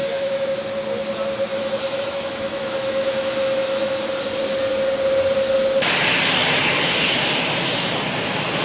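Jet airliner engines running at taxi power: a steady whining tone over a rushing noise. About five and a half seconds in it cuts off abruptly and gives way to a hissier jet noise with no tone.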